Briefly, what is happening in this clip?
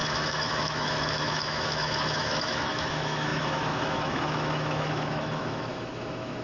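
Milling machine with a Niagara end mill cutting into a metal workpiece. The spindle hums steadily.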